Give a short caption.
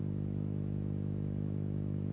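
Steady low electrical hum with many even overtones and nothing else over it, unchanging throughout: the hum of the soundtrack on a silent stretch of archival film.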